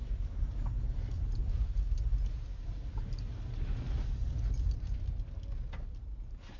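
Car driving slowly, heard from inside the cabin: a steady low engine and road rumble with light clicks and rattles, dying down near the end as the car slows.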